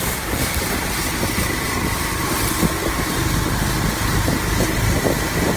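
Small wooden boat's engine running steadily under way, with wind rumbling on the microphone.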